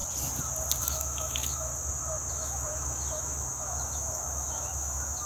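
Outdoor background: a steady high insect drone over a low rumble, with faint short animal calls repeating all through.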